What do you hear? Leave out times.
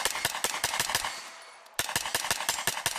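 Several rapid strings of 9mm shots from a JP GMR-15 pistol-caliber carbine fitted with a muzzle brake, fired in quick succession.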